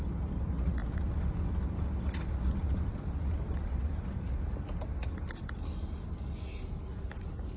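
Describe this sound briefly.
Steady low rumble of a vehicle driving along a paved road, heard from inside the cab: engine and tyre noise.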